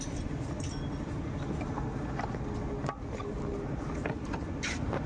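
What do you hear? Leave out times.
Scattered metal clinks and knocks as the radiator fan assembly is worked loose from beneath the car, over a steady low rumble.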